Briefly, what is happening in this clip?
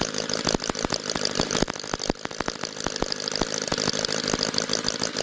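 A 25cc horizontally opposed four-cylinder four-stroke model engine (L C Mason's Mastiff) running steadily with a fast, even patter of firing pulses.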